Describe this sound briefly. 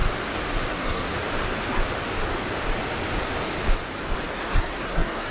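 Steady rushing of wind through the mountain canyon, with gusts buffeting the microphone in frequent low thumps.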